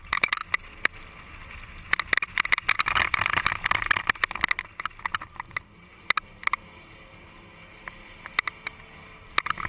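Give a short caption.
SUV driving over desert sand, heard through a camera mounted outside on the vehicle's side: wind rushing past the microphone, with many sharp clicks and knocks.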